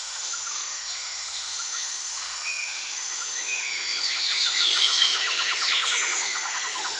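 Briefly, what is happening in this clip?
Dense chorus of wild birds singing.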